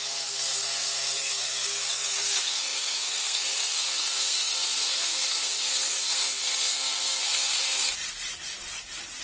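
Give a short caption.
Sandpaper rubbed over the Hindustan Ambassador's steel body panels and body-filler patches in rapid back-and-forth strokes while the body is prepared for paint.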